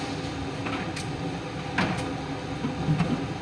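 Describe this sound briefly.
Miele PT 5136 tumble dryer running a normal drying cycle: a steady motor and fan hum as the drum turns, with irregular clicks and knocks from the load tumbling inside the drum.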